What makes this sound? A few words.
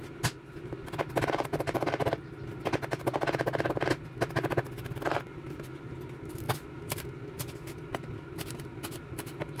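frying, knife chopping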